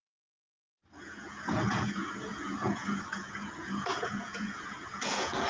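A scoop knocking and scraping against a stainless steel trough as flour is dumped in: a few sharp knocks, the loudest clatter near the end, over a steady low hum.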